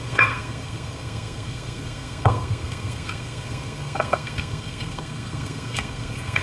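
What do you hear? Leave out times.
A chef's knife cutting melon into chunks on a wooden cutting board: irregular soft taps and clicks of the blade meeting the board.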